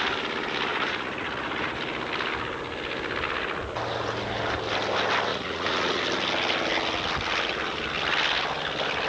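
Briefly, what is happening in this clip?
Radial piston engines of low-passing World War II twin-engine bombers, a B-25 Mitchell among them, droning steadily.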